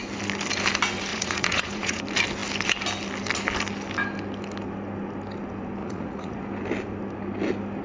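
Dry granola and cookie cereal pouring into a ceramic bowl, the pieces clattering and crackling for about four seconds. Then milk pours in, softer and steadier, with a few louder ticks near the end.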